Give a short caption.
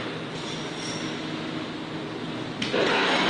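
Metal clanking and rattling on an abattoir dressing line, over a steady machinery hum.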